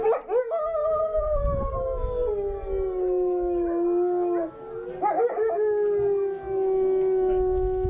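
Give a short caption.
A wolf howling: two long howls, the first sliding slowly down in pitch.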